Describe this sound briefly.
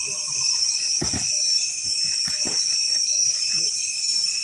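Steady, high-pitched chorus of insects, typical of crickets, with scattered short clicks and knocks of handling noise.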